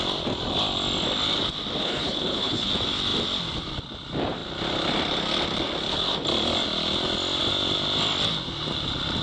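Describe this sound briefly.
Off-road dirt bike engine running hard under throttle over rough ground, with frequent knocks.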